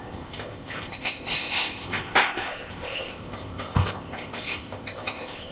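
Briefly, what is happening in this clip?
Scattered metal clinks and knocks from a stainless-steel rice-sheet steamer, its domed lid and a long spatula as bánh cuốn sheets are steamed, over steady background noise.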